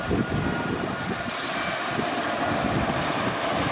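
Wooden roller coaster train running over its wooden track: a steady rumble with uneven low thumps.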